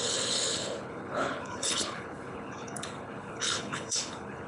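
Close-up eating sounds of a person eating fish with his fingers: a breath, then several short wet clicks of chewing and lip smacking, the sharpest near the end.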